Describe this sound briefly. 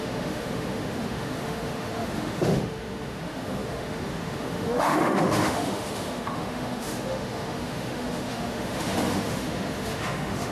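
Bowling alley.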